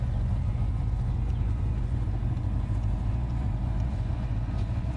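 Fox-body Ford Mustang idling steadily through its exhaust, a low, even running sound that holds level throughout.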